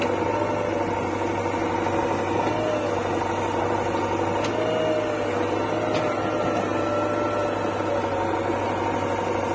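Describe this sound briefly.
Diesel engines of a tractor and a JCB 3DX backhoe loader running.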